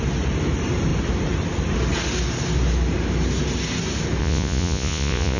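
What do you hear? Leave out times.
Pressure washer spraying a car: the hiss of the high-pressure water jet over the steady low hum of the pump.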